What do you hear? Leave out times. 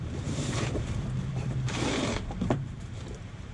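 Cardboard box flaps being opened and plastic packaging rustling.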